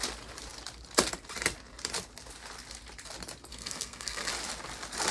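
Thin plastic wrapping crinkling and rustling as it is pulled off a rolled memory-foam mattress, with a few sharp crackles and a louder spell of rustling near the end.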